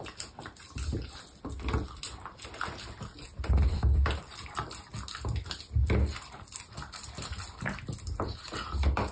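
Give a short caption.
Dog licking food off a lick mat: quick, irregular wet licks and smacks, with soft low thumps here and there.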